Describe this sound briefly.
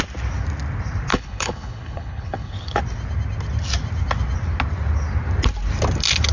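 Scattered sharp knocks and cracks, about nine of them at irregular intervals, like wood or hard objects being struck or handled.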